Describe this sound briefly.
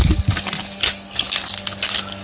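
Pokémon trading cards being handled by hand.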